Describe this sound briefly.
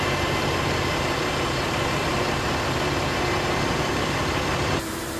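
Heavy military truck and generator engines running steadily.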